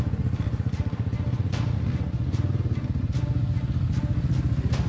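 Enduro dirt bike engine running steadily, with a low, fast pulsing.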